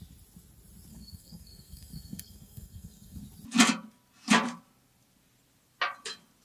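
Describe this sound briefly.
Low rumble with faint crackle from a newly lit fire in a steel camp wood stove, with a few faint chirps.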